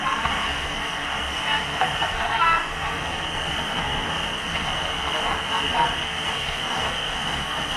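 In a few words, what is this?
voices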